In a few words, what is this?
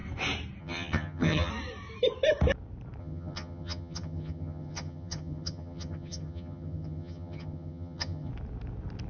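kitten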